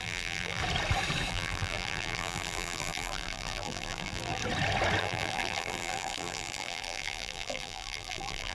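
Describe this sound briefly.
Scuba diver's breathing heard underwater.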